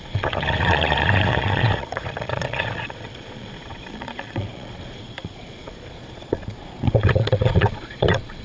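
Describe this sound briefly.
Scuba diver's exhaled bubbles rushing from the regulator.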